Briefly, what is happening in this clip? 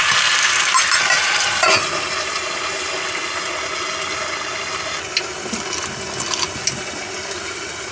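Food sizzling in a frying pan over a fire: a steady frying hiss with scattered sharp clicks and pops.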